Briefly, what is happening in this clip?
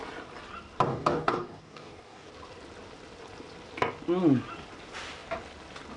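Collard greens sizzling in a large aluminium pot while a wooden spoon stirs them.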